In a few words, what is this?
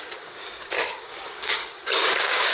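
ambience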